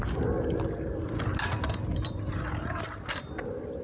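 Stunt scooter wheels rolling on rough tarmac, with two sharp clacks, the louder about one and a half seconds in and a smaller one near the end.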